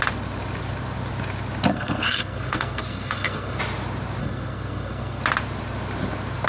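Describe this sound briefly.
Small metallic clicks and taps of a stainless pipe tool being turned by hand on a Leica M3's top plate to unscrew a part, irregular throughout.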